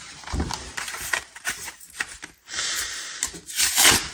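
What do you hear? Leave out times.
Cardboard backing of Pokémon card blister packs being torn open by hand, with crinkling of the packaging, in irregular rips.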